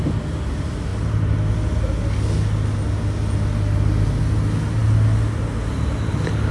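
Double-decker bus engine running with a steady low drone, heard from inside the upper deck.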